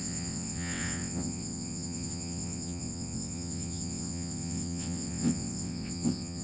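Crickets chirping in a steady, rapid high trill throughout. About five and a half seconds in, a bladed hand tool chops into the soil three times, each a sharp thud, as a small grave is dug.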